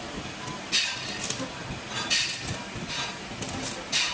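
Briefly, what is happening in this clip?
Stick (arc) welding on a steel rickshaw-rim ring: the arc sizzling and spitting in irregular crackles, with metallic clinks as the ring and electrodes are handled.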